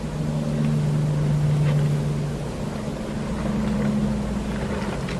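A motor's steady low hum, holding one tone and then a slightly higher one, swelling a little and easing off.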